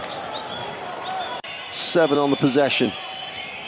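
A short, fairly quiet phrase in a man's voice about two seconds in, over a faint steady background hiss.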